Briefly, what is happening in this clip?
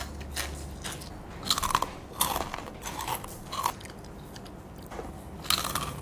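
Close-up chewing and crunching of crispy salted egg peyek crackers, with irregular sharp crunches spread across the whole stretch.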